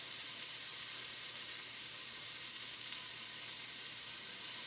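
Pieces of boneless, skinless chicken breast sizzling steadily as they brown in a hot frying pan.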